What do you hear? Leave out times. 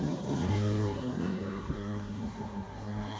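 Propeller-driven GP-123 engine of a 103-inch RC aerobatic plane taking off.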